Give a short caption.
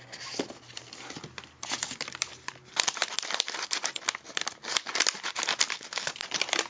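Clear plastic packaging crinkling and rustling, mixed with many small clicks and taps of plastic boxes, lids and tongs as pet treats are moved into snap-lid storage containers.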